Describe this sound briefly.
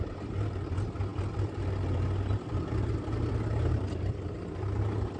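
Farm tractor's diesel engine running under load, heard from the driver's seat with a strong low hum, as the gears are worked and the tractor drives.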